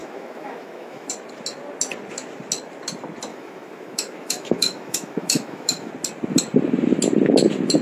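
Sharp, high ticking, fairly evenly spaced, sparse at first and then about three ticks a second from about halfway through, over a low background with a faint clatter swelling near the end.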